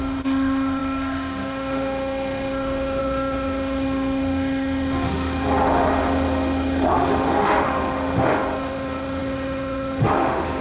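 Sheet-metal coil processing machinery running with a steady hum, with a cluster of short rattling clanks of steel sheet feeding off the coil after the middle and one sharp clank later. The hum cuts off near the end.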